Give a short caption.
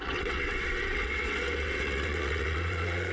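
Formula Continental race car's engine heard onboard.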